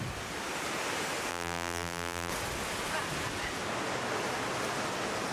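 Strong wind of about 50 to 60 mph blowing through trees and ornamental grass and buffeting the microphone: a steady, dense rush of noise.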